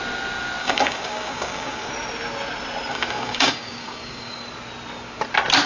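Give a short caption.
Hitachi top-load VCR mechanism clicking a few times.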